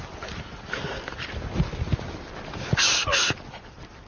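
Footsteps and rustling in forest undergrowth as people shift and crouch behind a tree, with scattered dull thuds and a louder brushing rustle about three seconds in.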